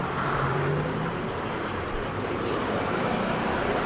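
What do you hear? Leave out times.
Motorcycle ridden in city traffic: steady engine and road noise.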